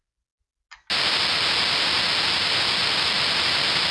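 Steady hiss of a noisy voice recording. It cuts to dead silence for about the first second, then comes back loud and even.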